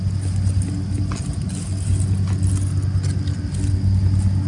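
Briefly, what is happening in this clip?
Scattered light crackles and rustles from grass and clothing brushing against a handheld phone's microphone, over a steady low hum.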